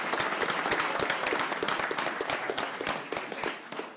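A room full of people applauding, with dense clapping that fades away near the end.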